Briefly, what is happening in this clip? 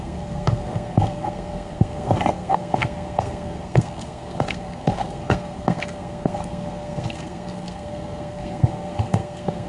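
Close-miked eating of a macaroni, rice and chicken goulash: chewing with irregular sharp mouth clicks and smacks.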